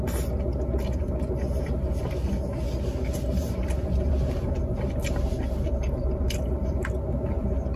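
A man chewing a mouthful of sausage in a bun, with a few faint wet mouth clicks near the start and again near the end, over a steady low rumble inside a parked car.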